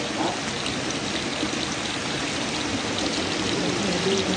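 Steady sound of running water, a continuous flow or pour with no breaks.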